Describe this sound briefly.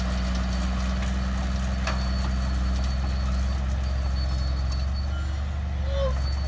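Komatsu crawler bulldozer's diesel engine running steadily as the machine moves across sand, with the mini excavator's engine running behind it.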